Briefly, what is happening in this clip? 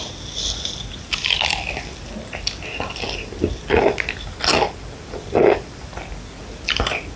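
Crunching and chewing of crispy fried chicken: quiet, irregular crackles and mouth sounds.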